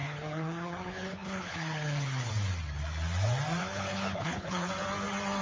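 A 2000 Mazda 121 hatchback's engine is held at high revs during a burnout. The revs drop low about two and a half seconds in, then climb back and hold at a steady high pitch.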